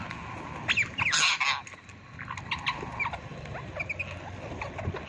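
A flock of rose-ringed parakeets calling: short shrill chirps, with one loud harsh screech about one and a half seconds in and quick runs of brief chirps later on.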